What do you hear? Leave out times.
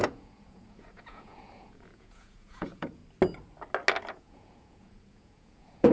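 Scattered knocks and clatters of objects being handled and set down, a few separate sharp sounds.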